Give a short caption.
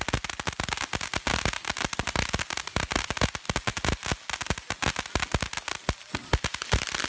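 Ground fountain firework spraying sparks with a dense, unbroken crackling over a steady hiss.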